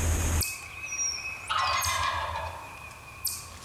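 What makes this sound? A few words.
turkey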